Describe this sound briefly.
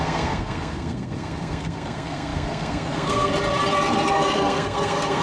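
Crane truck engine running steadily under the hanging load.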